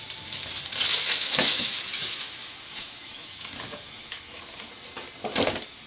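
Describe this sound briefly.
Shiny gift wrap crinkling and rustling as a present is torn open.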